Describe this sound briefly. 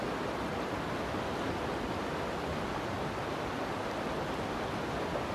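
Steady rush of a fast-flowing river running over rocks and riffles, an even, unbroken sound of moving water.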